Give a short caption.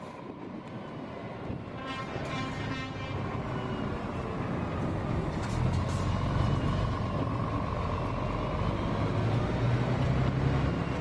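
Scania tractor unit pulling out and driving past, its diesel engine running under load and growing louder as it comes close.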